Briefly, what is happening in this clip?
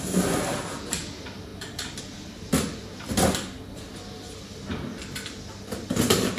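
Corrugated cardboard box being opened by hand.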